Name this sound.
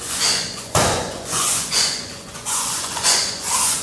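footsteps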